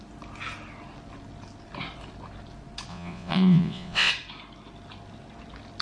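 Close-miked eating sounds: chewing and mouth noises with small clicks of cutlery and dishes, and a short voiced sound about three seconds in followed by a sharp click.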